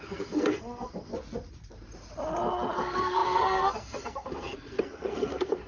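Hens clucking, with one drawn-out call lasting over a second about two and a half seconds in. Light rustling in wood shavings and a few small knocks come through as eggs are picked up and put in a plastic bucket.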